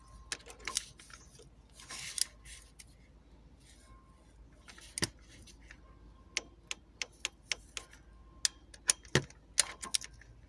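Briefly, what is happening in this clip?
Irregular metallic clicks and light taps of hand tools and engine parts being handled while the timing-chain tensioner is fitted on the engine, some coming in quick clusters.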